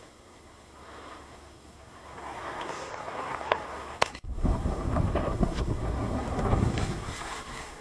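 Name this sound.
footsteps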